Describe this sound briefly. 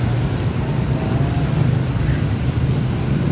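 Honda Beat scooter's single-cylinder engine running under way in dense truck traffic, with steady road and wind noise.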